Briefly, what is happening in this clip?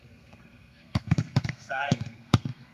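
A volleyball being hit during a rally.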